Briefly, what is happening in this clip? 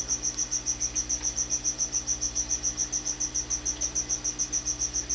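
A cricket chirping in a continuous high trill, with a low steady hum underneath.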